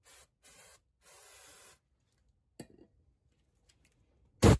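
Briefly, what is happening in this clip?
Power tool fitted with a metal wire brush scrubbing rust off a car's wheel hub.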